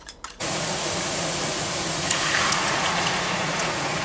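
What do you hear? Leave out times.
Chopped onion and garlic sizzling in oil in a frying pan. A few light clicks come first.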